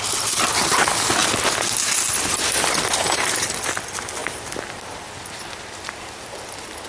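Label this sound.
footsteps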